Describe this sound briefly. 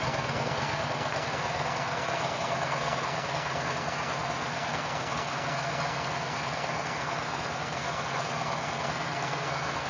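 2005 Harley-Davidson Ultra Classic's Twin Cam 88 V-twin idling steadily through an aftermarket SuperTrapp exhaust.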